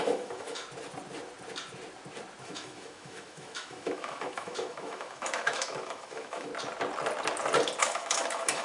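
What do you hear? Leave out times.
Hands unscrewing the plastic slip nuts on a white plastic sink P-trap.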